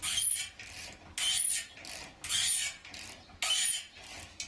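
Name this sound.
ratchet wrench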